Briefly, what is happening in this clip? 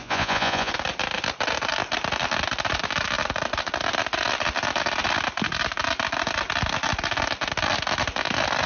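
A long string of firecrackers going off in a rapid, unbroken crackle of pops.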